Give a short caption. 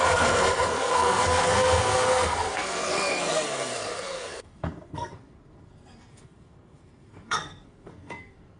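VEVOR 1100-watt variable-speed portable bandsaw cutting thin-walled steel tube at low speed.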